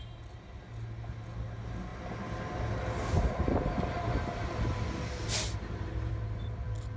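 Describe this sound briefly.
Freightliner Class 66 diesel locomotive passing close by.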